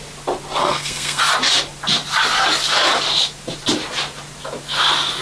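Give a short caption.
Pencil scratching on wood in short, irregular strokes, marking along the edge of a plywood plank, mixed with hands rubbing over the wood.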